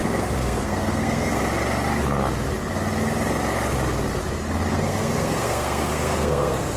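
1957 Ford Thunderbird's factory supercharged 312 cubic inch F-code V8 running loudly, its exhaust note rising and falling a few times as it is revved.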